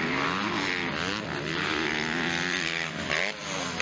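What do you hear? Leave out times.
250cc MX2 motocross bikes racing, their engines revving up and down again and again as the riders work the throttle and shift through climbs, corners and jumps.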